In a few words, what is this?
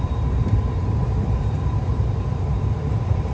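glass furnace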